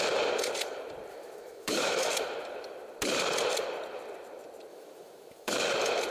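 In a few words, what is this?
shotgun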